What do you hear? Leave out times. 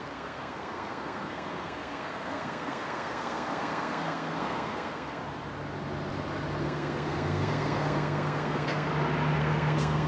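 Keihan 600-series electric train moving at a station platform: its running noise and a steady low motor hum build up and grow louder.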